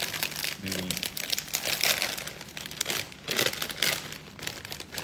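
Plastic bag of kap moo (Thai crispy pork cracklings) crinkling and rustling as it is handled and opened.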